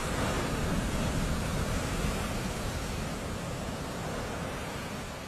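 Loud rushing noise of wind and breaking surf, coming in suddenly and easing off toward the end.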